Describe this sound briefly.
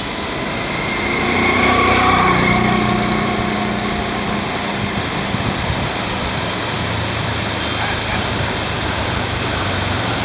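Road traffic.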